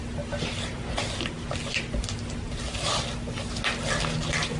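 Silicone spatula mashing and stirring cream cheese and granulated sugar against a glass bowl: faint scraping and squishing with scattered clicks of the spatula on the glass, two of them sharper, a little before halfway and again past three-quarters of the way through.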